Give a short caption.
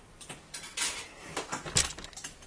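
Irregular clinks and clatters of plastic and metal as parts are fitted onto a stand mixer's stainless-steel bowl, about half a dozen separate knocks.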